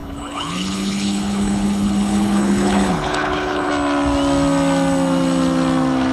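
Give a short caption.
Radio-controlled Seagull Extra 300 model aerobatic plane flying, its engine and propeller changing pitch, falling away and climbing again as it throttles and passes through manoeuvres.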